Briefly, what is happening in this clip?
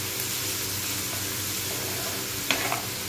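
Chopped onions sizzling steadily in hot oil in a frying pan. A steel spoon scrapes and clicks against the pan as they are stirred.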